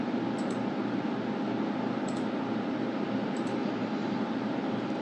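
Steady low hiss of room tone picked up by the narrator's microphone, with a few faint, short ticks scattered through it.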